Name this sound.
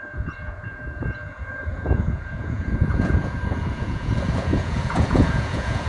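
train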